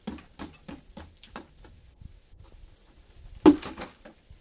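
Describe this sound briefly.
Wet concrete sliding out of a bucket into a column's board formwork.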